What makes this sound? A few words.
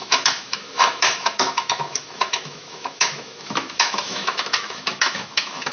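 pipe fitting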